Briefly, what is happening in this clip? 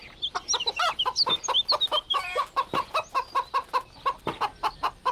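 A flock of chickens clucking and calling.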